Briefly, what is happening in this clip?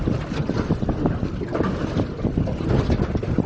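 Wind buffeting the microphone, with water slapping and lapping against the hull of a small boat drifting on choppy open water.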